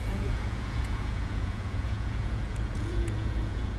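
Steady low road-and-engine rumble heard from inside a car being driven.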